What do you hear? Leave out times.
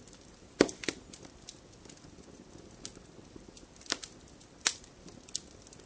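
Wood fire crackling in a fireplace: a steady low hiss of flames with frequent, irregular sharp pops and snaps. A handful of pops are much louder than the rest.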